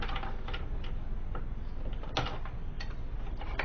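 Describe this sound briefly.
Wire strippers clicking and snipping as insulation is stripped from electrical cord wires: a scatter of light, irregular clicks.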